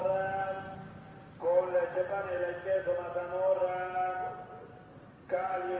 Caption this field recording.
The soundscape was recorded in the town of suba at 10 am, in a residential area, it is a place with little traffic, but nevertheless you can hear people, a dog, cars and the man who passes by selling his product.